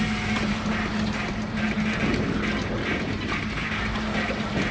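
A boat's outboard engine running with a steady hum, with wind buffeting the microphone.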